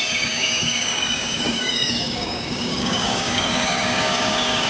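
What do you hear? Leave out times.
Trenitalia Intercity passenger coaches rolling slowly past along the platform, their wheels squealing against the rails.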